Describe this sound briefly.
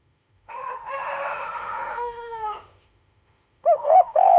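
Spotted dove (derkuku), a 'kuk 3' three-note cooing bird, cooing in repeated phrases of low coos.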